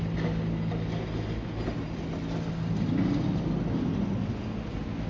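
Street traffic: a motor vehicle's engine running with a steady low hum that swells for about a second midway, with faint footsteps ticking along.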